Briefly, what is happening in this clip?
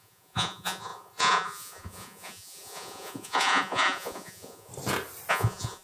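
A spatula and hands knocking and scraping against a stainless-steel mixing bowl: several separate clatters, one with a brief metallic ring.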